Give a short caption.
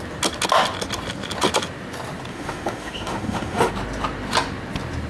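Screwdriver undoing the screws that hold the mechanism in an Ajanta plastic cuckoo clock: irregular clicks and scrapes of the metal tip on the screws and plastic case.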